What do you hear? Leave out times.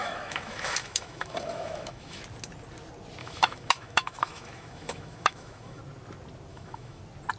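Chopsticks clicking and scraping against a metal military mess tin as jjapaguri noodles are stirred and picked up, with sharp separate clicks.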